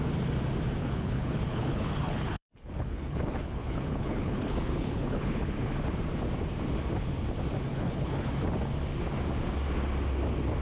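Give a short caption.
Wind buffeting the microphone while travelling along a road, a steady noisy rush with a heavy low rumble.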